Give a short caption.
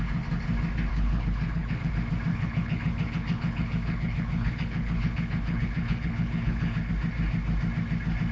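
Diesel engine of a retired UPS step-van delivery truck starting and idling loudly with an even pulsing beat.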